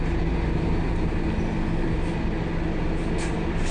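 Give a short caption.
Inside a Scania K280 city bus: the rear-mounted diesel engine runs with a low, steady rumble through the cabin.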